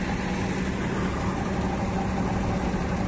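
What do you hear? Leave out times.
Combine harvester running while parked, its engine and threshing works going steadily with a low hum, as straw is thrown out of the open rear hood.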